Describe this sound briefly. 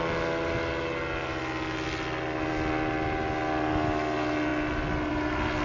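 Paramotor engine and propeller droning as a powered paraglider flies close overhead.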